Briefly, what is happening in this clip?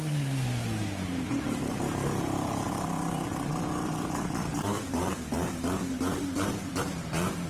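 Mazda RX-7's 13B two-rotor rotary engine at a drag strip.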